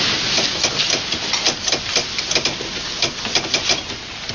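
Rapid, irregular clicking and tapping, several clicks a second, over a steady hiss.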